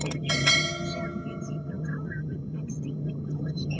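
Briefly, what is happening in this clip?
Steady rumble of road and engine noise inside a moving car's cabin.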